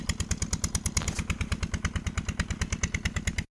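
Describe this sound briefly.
Peter-type single-cylinder diesel engine of a tube well running steadily.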